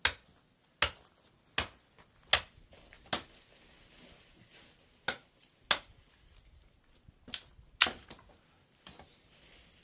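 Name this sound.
hatchet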